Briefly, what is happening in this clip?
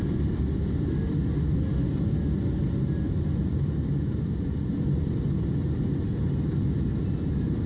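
Cabin noise of a Boeing 777 landing: a loud, steady rush of engines and airflow.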